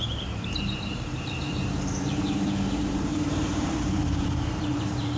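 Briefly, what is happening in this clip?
Birds chirping in short, repeated calls over a steady background hiss.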